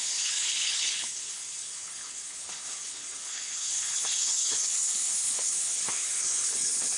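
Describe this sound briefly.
Compressed air hissing steadily out of the compressor's tank, which is almost empty. The pressure switch is keeping the compressor unloaded, so the tank keeps venting.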